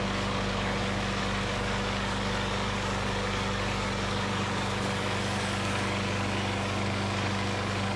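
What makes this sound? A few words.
lawn mower engine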